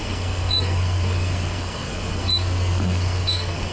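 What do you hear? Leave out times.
Brother ScanNCut DX SDX1200 touchscreen beeping as a stylus taps its buttons.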